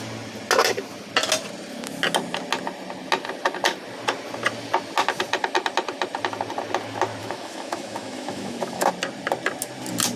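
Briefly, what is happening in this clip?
Screws being worked out of a Brother MFC-J3530DW printer's plastic side panel with a hand screwdriver.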